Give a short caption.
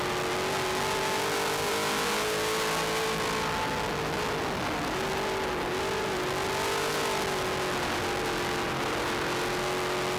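Dirt modified race car's V8 engine at racing speed, heard loud from inside the cockpit.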